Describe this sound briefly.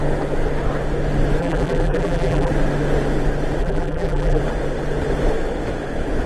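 Honda GL1800 Gold Wing's flat-six engine running at a steady cruise under a dense rush of riding noise.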